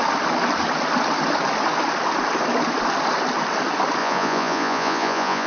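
Small rocky stream running over boulders into a pool: a steady, even hiss of moving water.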